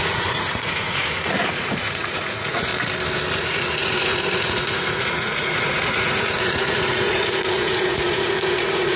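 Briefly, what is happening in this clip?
Stick-welding arc crackling and sizzling steadily as a 4 mm E6013 rod burns on a MultiPro EG 200A-SC DC inverter welder set at 150 amps.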